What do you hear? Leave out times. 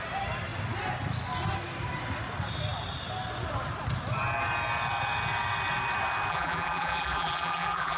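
Large sports-hall ambience during indoor volleyball play: background spectator chatter, short high sneaker squeaks on the hardwood court, and ball thuds.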